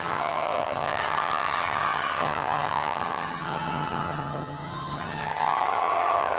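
A basketball dribbled on a hardwood gym floor, a few echoing bounces, under players' and spectators' voices in the hall.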